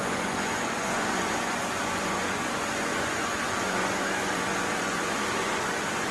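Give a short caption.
PE/PP film washing line running.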